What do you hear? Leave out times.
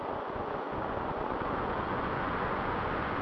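Airflow rushing over the onboard camera's microphone on an HD-Wing RC flying wing in flight, with the faint steady whine of its electric motor.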